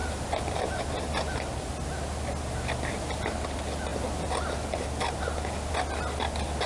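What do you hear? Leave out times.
Scissors snipping cardboard into small pieces.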